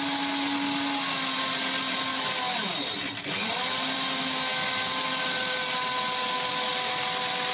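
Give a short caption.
Electric mixer grinder running, grinding a paste of aloe vera, neem leaves and turmeric with a little oil.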